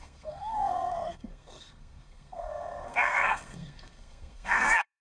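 Cougar calling: several short, pitched cat calls, the loudest just before the end, then the sound cuts off suddenly.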